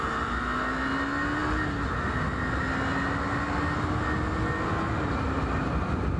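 KTM Duke 250 single-cylinder engine pulling hard under acceleration. Its pitch climbs, drops at a gear change about two seconds in, then climbs again to a second upshift near the end, under a steady rushing noise.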